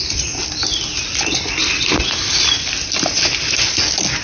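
A cast net being handled and pulled over dry ground: faint scattered rustling with small sharp clicks, the sharpest about two seconds in and again near the end.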